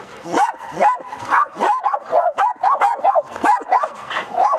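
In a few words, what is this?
dog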